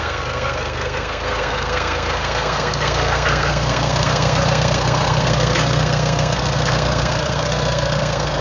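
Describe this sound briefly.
Small International Cub tractor's four-cylinder gasoline engine running steadily as the tractor drives along.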